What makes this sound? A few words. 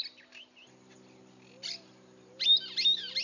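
bird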